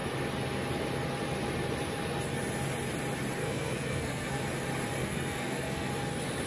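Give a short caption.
Steady, loud jet aircraft noise on an airport apron: an even rush with a constant whine over it.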